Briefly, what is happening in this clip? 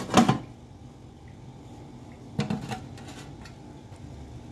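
Metal kitchenware clattering.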